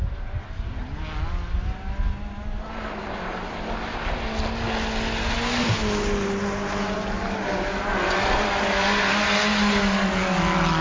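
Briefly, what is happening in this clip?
Engines of 1400cc-class rallycross cars running at high revs as they race past.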